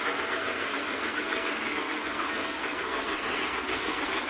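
Sonalika tractor's diesel engine running steadily as it pulls a loaded trolley of sand slowly past at close range, a rapid even chugging throughout.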